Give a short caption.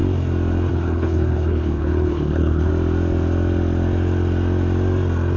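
Honda CRF150F dirt bike's four-stroke single-cylinder engine running under way at low to moderate revs. The engine note dips and rises with the throttle several times.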